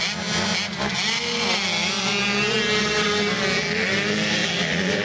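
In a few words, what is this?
dirt bike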